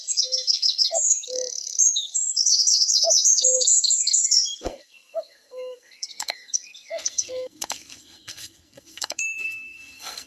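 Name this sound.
digging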